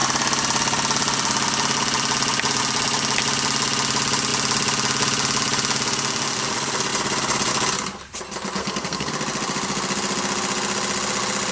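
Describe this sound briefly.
1929 Meccano toy steam engine running steadily under steam on its first steaming after restoration: a fast, even mechanical clatter over a steady hiss.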